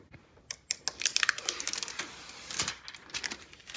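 Protective plastic film being peeled off a flat-screen TV, a quick run of crackles and small clicks, densest after about a second.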